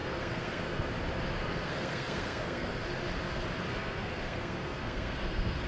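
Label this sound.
vehicle horn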